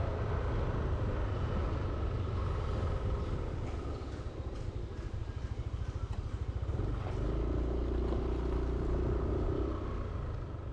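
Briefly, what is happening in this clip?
Motorcycle running at riding speed, its engine hum coming and going in stretches over a steady rumble of wind and road noise on the microphone.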